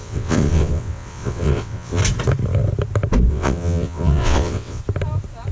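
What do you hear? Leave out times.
Indistinct voices close by, with repeated knocks and bumps in the helicopter cabin.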